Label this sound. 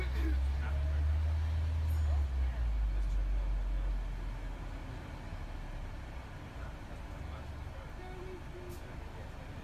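bus engine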